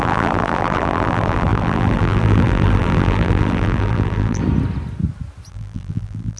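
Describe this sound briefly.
Wind rushing over the microphone, heaviest in the low end.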